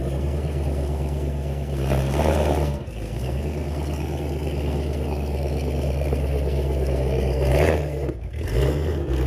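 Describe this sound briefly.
Tuned 2020 Shelby GT500's supercharged 5.2-litre V8 running through its modified X-pipe exhaust, idling with a deep steady burble as the car backs slowly out, with a few brief louder bursts along the way.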